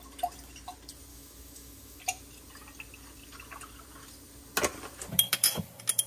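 Almond milk and then cold-brew coffee poured into a glass mason jar, a quiet trickle. About four and a half seconds in, a stirrer starts clinking rapidly against the glass as the drink is stirred.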